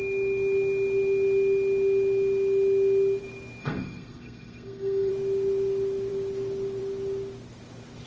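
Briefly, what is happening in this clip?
Tuning fork held over a water-filled resonance tube, ringing one steady pure tone made loud by the air column resonating at the fork's frequency.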